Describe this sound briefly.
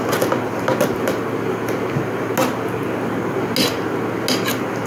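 A spoon stirring yogurt raita in a bowl, knocking against the bowl in a string of sharp, irregular clinks.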